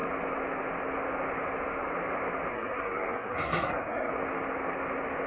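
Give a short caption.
Steady hiss with a low hum. Over it come three faint, brief knocks of a steel ladle against the pan as the sardine curry is stirred.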